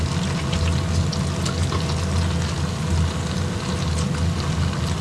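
A pan of creamy tagliatelle cooking on the hob: a steady low rumble and hiss with faint scattered crackles.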